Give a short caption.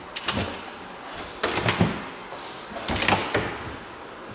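Wooden kitchen cabinet doors on concealed hinges being opened and shut: a series of separate knocks and thuds.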